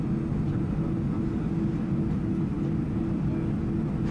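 Cabin noise of a taxiing jet airliner, heard from inside the cabin: the engines running at taxi power as a steady low rumble with a constant hum.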